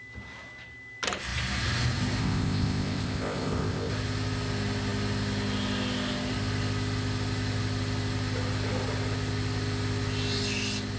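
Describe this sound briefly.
OmniTurn GT-75 CNC lathe running with its spindle turning and flood coolant spraying.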